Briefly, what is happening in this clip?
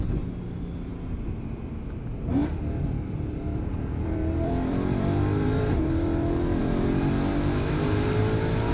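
BMW E92 M3's naturally aspirated 4.0-litre V8 heard from inside the cabin while driving.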